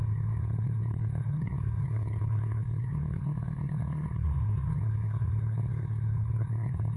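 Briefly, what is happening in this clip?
Breezer ultralight's propeller engine running steadily at taxi power, a steady low drone.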